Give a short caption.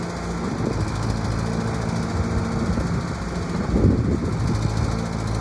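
John Deere 410D backhoe's diesel engine running while the backhoe boom is worked on its hydraulics.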